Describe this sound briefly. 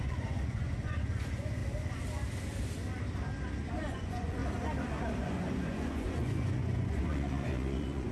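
Steady rumble of street traffic, with people talking over it.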